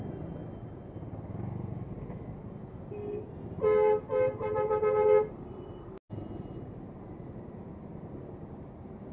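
A vehicle horn honks several times in quick succession about three and a half seconds in, loud over the steady rumble of engines in a traffic jam.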